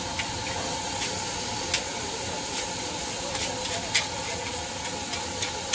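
Metal spatula scraping and clanking against a steel wok as fried rice is stir-fried, with irregular sharp strikes over a steady hiss of the gas burner and frying rice.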